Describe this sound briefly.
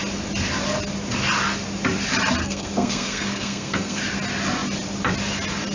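Fenugreek seeds sizzling in hot mustard oil in a non-stick frying pan, still hot with the burner just turned off. A wooden spatula stirs them in repeated scraping strokes and knocks against the pan a few times.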